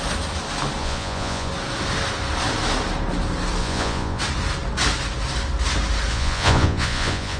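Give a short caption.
Steady road traffic noise.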